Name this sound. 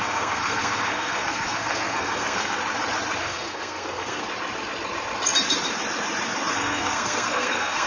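crane engine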